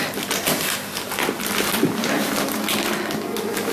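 Wrapping paper crinkling and rustling in irregular small crackles as a German shepherd chews and paws at a wrapped present.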